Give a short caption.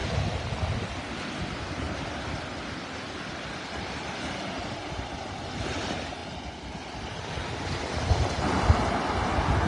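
Small surf breaking and washing up a sandy beach, with wind buffeting the phone's microphone.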